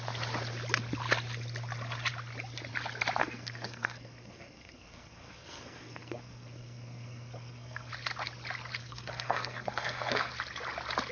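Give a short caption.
A Bernese Mountain Dog wading through a shallow stream, with water sloshing and splashing around its legs and body in irregular bursts.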